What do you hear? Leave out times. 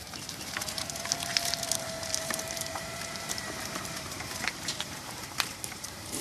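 Electric drive motors of a radio-controlled dog stroller built on a power-wheelchair base, whining steadily as it rolls over asphalt, with small crackles and ticks from the tyres.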